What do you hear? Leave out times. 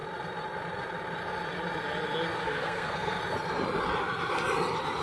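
Coleman Exponent Denali backpacking stove burning, its burner flame making a loud, steady rushing hiss.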